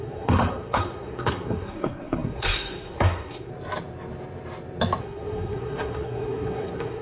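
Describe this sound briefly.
Metal food cans and a hand can opener being handled: scattered knocks and clinks.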